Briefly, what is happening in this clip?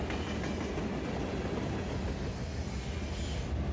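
Freight train's tank cars and covered hoppers rolling past on a curve: a steady rumble of steel wheels on the rails, with high-pitched wheel squeal coming and going as the wheels grind through the curve.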